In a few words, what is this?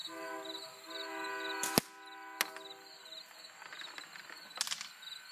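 train horn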